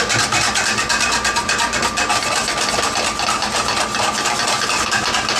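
Wire whisk beating egg yolks in a stainless steel bowl set over simmering water, with a rapid, even clicking of the whisk against the bowl at several strokes a second. The yolks are being whisked continuously over the heat for hollandaise sauce, so that they thicken smoothly instead of turning coarse.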